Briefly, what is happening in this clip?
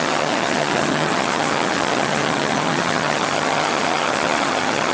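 Whitewater rapids and a waterfall rushing, a steady, unbroken roar of water.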